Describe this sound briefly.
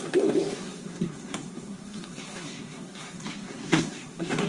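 Scattered knocks and clunks from a hand truck carrying a heavy gun safe as it is worked up a front step.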